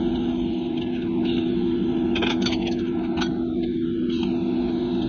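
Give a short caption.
TIG torch tack-welding a weld nut onto a stainless heat-shield bracket: several short crackling bursts as the arc is struck for each tack, over a steady workshop hum.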